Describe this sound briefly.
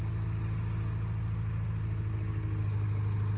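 Komatsu D20 bulldozer's diesel engine running steadily as the dozer pushes fill soil.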